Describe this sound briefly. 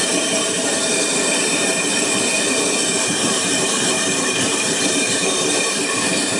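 Water in a toilet cistern churning violently like a geyser around the float-ball fill valve, a loud continuous noise with steady humming tones running through it. It is a plumbing fault whose cause is unknown.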